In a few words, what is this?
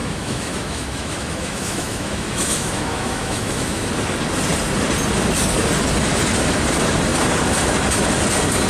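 freight train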